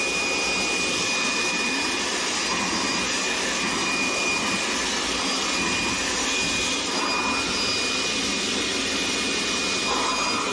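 Handheld electric air blower running at full speed, blowing dust out of a split air conditioner's blower wheel: a steady high whine over a loud rush of air.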